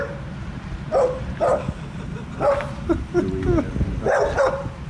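Dogs barking in short, separate barks, about six in all, with a brief whine near the middle.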